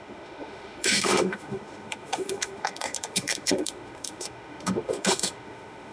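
Clear hard-plastic card box case clicking and rattling as fingers pry at its tight, stuck lid; irregular clicks, the loudest about a second in.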